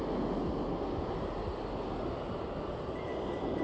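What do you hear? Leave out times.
Steady rustling rumble of a fleece hoodie sleeve rubbing against the camera microphone, over the wash of surf.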